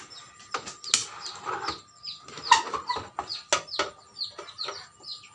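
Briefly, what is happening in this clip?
Birds chirping steadily in the background, many short falling chirps, with sharp knocks and clicks from a metal amplifier case being handled and turned over on a wooden table.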